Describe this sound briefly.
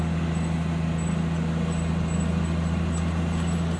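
Heavy diesel engine of earthmoving equipment running steadily.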